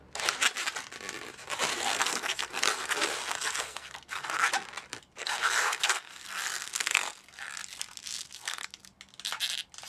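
A 260-size latex twisting balloon being squeezed and twisted by hand to form a small bubble: rubbery rubbing and stretching noises in repeated bursts, starting about half a second in.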